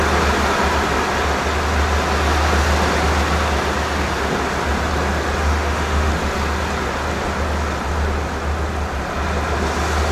France - Asnelles blockhouse
Sound of waves from a blockhaus at ebb tide, recorded with Zoom H6
21 April 2014